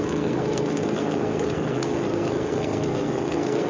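Steady drone of an engine running, with faint scattered ticks over it.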